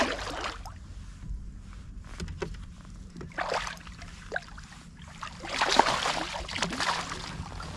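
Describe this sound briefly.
A hooked bass being fought and reeled in from a kayak.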